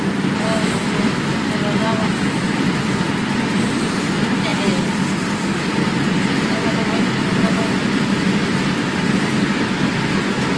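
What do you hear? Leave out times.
A transit bus cruising at highway speed, heard from inside the passenger cabin: a steady low engine drone with road and tyre noise.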